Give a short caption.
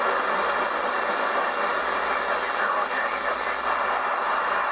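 Kenwood TR-7950 2 m FM transceiver receiving the AO-85 (Fox-1A) cubesat's FM repeater downlink on 145.980 MHz: a steady loud rush of FM noise.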